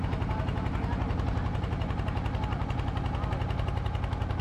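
The inboard engine of a small wooden fishing boat under way, running steadily with a rapid, even chugging beat.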